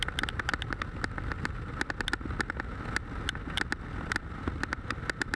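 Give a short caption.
Motorcycle running at road speed, its engine hum under a heavy rush of wind noise.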